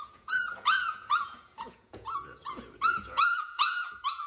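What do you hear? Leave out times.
Five-week-old Boerboel puppies whining and yipping.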